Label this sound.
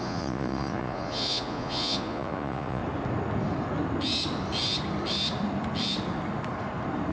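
shrike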